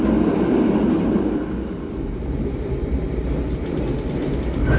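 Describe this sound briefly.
Jayakarta Premium passenger train running along the line, heard from on board: the steady noise of the coach's wheels on the rails.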